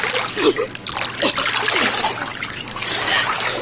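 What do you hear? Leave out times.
Water trickling and splashing on a wet tiled floor, with a few brief vocal sounds.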